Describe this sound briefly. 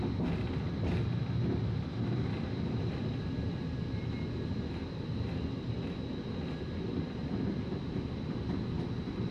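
Portland Streetcar running on its rails, heard from inside the car: a steady rumble of wheels on track.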